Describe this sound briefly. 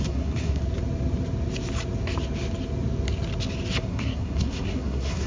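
A stack of card flashcards being handled and flipped over one at a time: scattered soft rustles and light taps over a steady low room hum.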